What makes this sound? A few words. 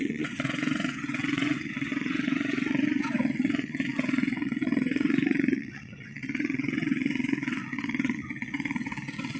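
motorcycle engine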